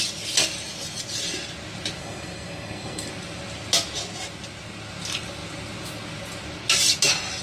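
Metal ladle clinking against a stainless steel stockpot while stirring and lifting pieces out of the soup. There are five sharp clinks: a pair near the start, one in the middle and a close pair near the end, over a steady low background hum.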